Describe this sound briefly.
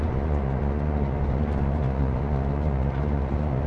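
Cabin sound of a Scania K124 coach under way: the rear-mounted six-cylinder diesel drones steadily under road and tyre noise.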